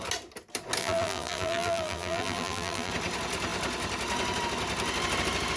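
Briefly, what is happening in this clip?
Janome sewing machine stitching through folded cotton fabric along a casing edge.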